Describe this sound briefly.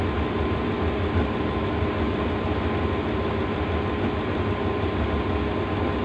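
Diesel-electric locomotive idling while standing still, a loud, steady, deep engine drone.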